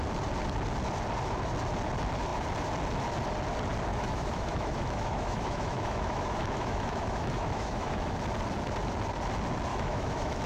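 Passenger train running at speed on an elevated viaduct, heard from out of the coach window: a steady, loud rush of running noise and air, with the wind buffeting the microphone.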